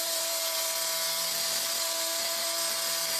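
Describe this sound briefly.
Two-stroke gas cut-off saw running at high revs, its blade cutting concrete pavers.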